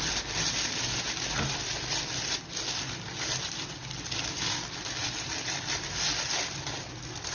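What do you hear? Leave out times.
Thin plastic glove crinkling and rustling as a hand rubs baking-soda paste over a rusty adjustable spanner.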